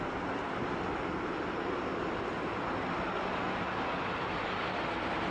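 Jet engines of a Boeing 787 Dreamliner on short final approach: a steady engine noise with a faint low hum running through it.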